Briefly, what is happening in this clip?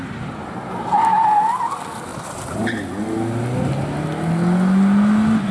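Rally cars running one after another through a tarmac corner, their engines revving up and dropping back repeatedly as they brake, change gear and accelerate away, with a brief tyre squeal or two.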